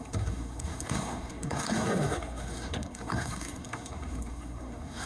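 A wire mesh strainer basket scooping shredded chicken out of a pot of broth, knocking and clinking against the pot a few times, over a low steady hum.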